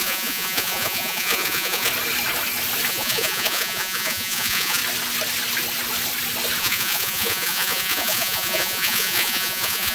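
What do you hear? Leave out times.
Spray of water from a hose nozzle pattering steadily onto a metal engine valve cover and the wire rack beneath it. The water is heating the part, which is painted with heat-changing thermochromic paint.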